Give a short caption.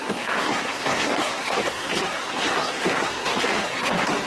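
A hand trowel scraping and turning lumpy, wet concrete mix in a plastic mixing tub.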